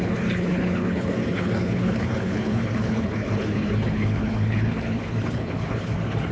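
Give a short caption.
A vehicle engine running steadily, a low hum whose pitch drifts a little, with a few scattered knocks.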